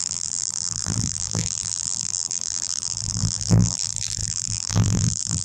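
Steady high-pitched insect chorus, with a few soft low thumps and rustles, the loudest about three and a half seconds in.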